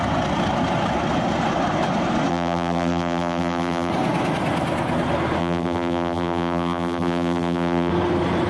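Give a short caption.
Diesel locomotive of a Bangladesh Railway commuter train moving slowly at low power.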